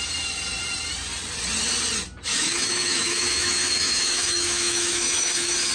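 Cordless power drill running into a hard wall while mounting curtain-rod brackets, a steady whine over grinding. It stops briefly about two seconds in, then starts again and runs steadier and louder until it cuts off at the end.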